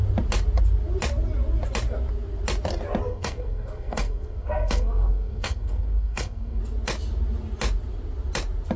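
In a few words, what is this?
ticking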